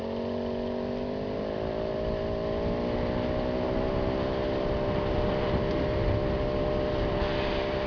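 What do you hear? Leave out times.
Motorcycle engine running under way, with low road and wind rumble.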